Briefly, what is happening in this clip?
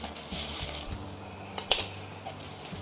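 Hands handling small plastic-bagged accessories in a fabric carrying case.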